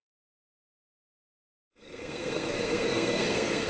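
Silence for about two seconds, then the Jakadofsky Pro 5000 model turbine of a large-scale Bell 412 RC helicopter fades in, running steadily with a high whine.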